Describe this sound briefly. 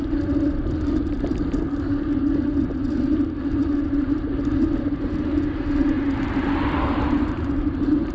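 Wind and road rumble on a camera riding along on a bicycle, with a steady low hum.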